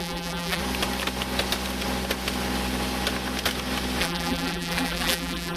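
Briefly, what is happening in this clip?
Kubota tractor's diesel engine idling steadily while its tire rolls onto a plastic RC model car.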